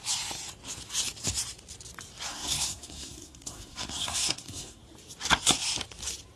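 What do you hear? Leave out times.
Paper pages of a large softcover workbook being turned and handled: repeated, irregular papery swishes and rustles.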